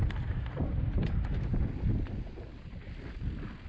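Mountain bike descending a dirt trail at speed: wind rushing over the camera microphone with the tyres rumbling on the dirt. Sharp rattles and knocks from the bike over bumps come mostly in the first couple of seconds, then it runs a little quieter.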